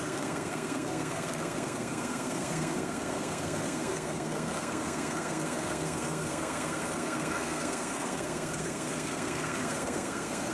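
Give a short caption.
US Coast Guard MH-60T Jayhawk helicopter running on the ground with its rotors turning: steady twin-turbine and rotor noise with a constant high whine over it.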